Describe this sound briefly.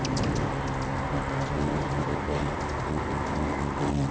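Hummingbird wings whirring at a nectar feeder as the birds hover and come and go: a wavering low buzzing hum, with a few short sharp ticks. A steady high-pitched whine runs underneath.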